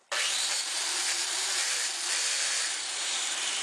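Electric Black & Decker lawn edger run with its blade against the concrete patio, grinding on the concrete in a loud, steady scraping noise that starts abruptly. Grinding the blade on the concrete throws sparks and ruins the blade.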